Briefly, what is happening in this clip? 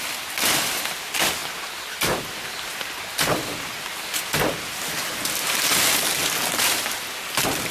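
Machete chopping at undergrowth.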